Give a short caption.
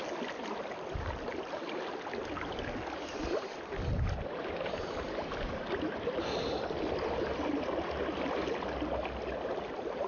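Fast river current rushing and gurgling close to the microphone, steady throughout. A few short, low thumps stand out.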